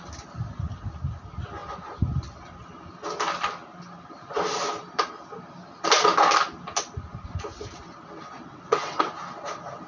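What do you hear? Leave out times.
Carrom being played on a wooden carrom board: about a dozen sharp clacks at irregular intervals as the striker is flicked into the coins and they knock against each other and the board's frame.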